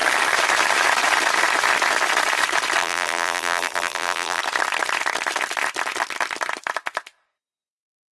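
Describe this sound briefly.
Crowd applause.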